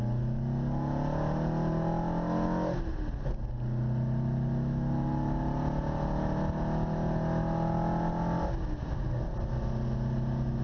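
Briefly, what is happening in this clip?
Porsche 914's 2.0-litre air-cooled flat-four, running on Megasquirt 2 injection through 40 mm individual throttle bodies, heard from inside the cabin while driving.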